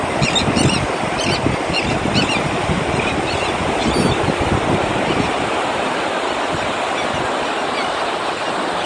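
Steady wash of surf on the shore, with a few faint short bird calls in the first half.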